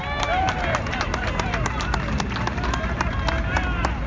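Crowd of demonstrators: many overlapping voices talking, with scattered sharp claps and a low steady rumble underneath.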